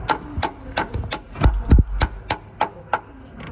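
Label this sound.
clicks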